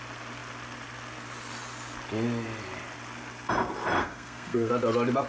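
Two sharp clinks of a utensil against a cooking pan about three and a half seconds in, over a steady low hum, with short bits of voice before and after.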